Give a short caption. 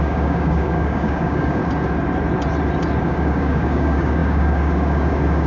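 Steady cabin noise of an Airbus A320 in cruise: a constant low drone of engines and rushing air, with a faint steady high tone above it.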